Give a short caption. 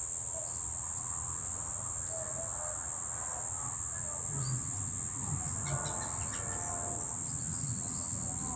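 Steady high-pitched drone of insects, with a few short bird chirps scattered through it.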